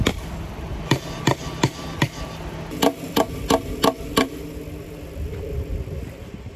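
Hammer blows on a wooden H-brace fence post, fastening barbed wire: about eleven sharp strikes in two runs of roughly three a second, with a pause about halfway.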